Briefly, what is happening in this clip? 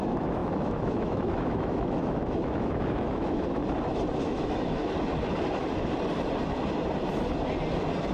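Passenger train running along the track, a loud, steady rumble and rattle.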